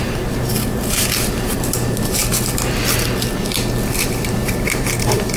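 Kitchen knife cutting into a fresh banana pepper on a wooden cutting board to cut out its seeded core: faint, irregular crisp cuts and clicks.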